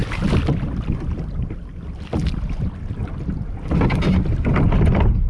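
Wind buffeting the microphone over open ocean, with water lapping against the kayak's hull. A louder rush comes about four seconds in and lasts just over a second.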